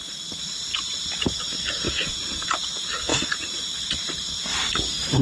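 Crickets trilling steadily in the night, with soft scattered clicks and smacks of someone eating with their fingers and chewing. A short voiced murmur from a person near the end.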